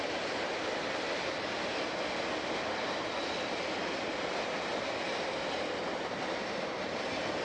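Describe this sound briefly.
Freight train of loaded flatcars rolling past: a steady, unbroken noise of steel wheels running on the rails.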